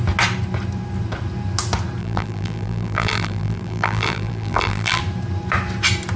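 Knife cutting raw chicken breast on a plastic cutting board: irregular knocks and clicks as the blade strikes the board, over a steady low hum.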